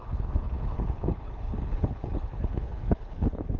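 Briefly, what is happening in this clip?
Yamaha FZ-07's parallel-twin engine running steadily under way.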